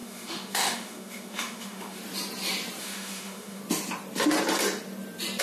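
Clicks and knocks of a small plastic blender jar being handled and its cap taken off: one sharp click about half a second in, then a few more knocks and clatters near the end.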